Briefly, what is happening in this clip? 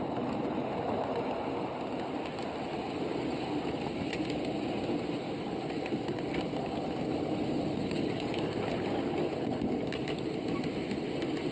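Ride-on miniature railroad train running along its track: a steady engine-and-wheel rumble with occasional sharp clicks and knocks from the running gear on the rails.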